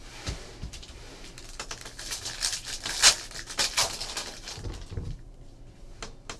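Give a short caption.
Trading cards being flipped through by hand.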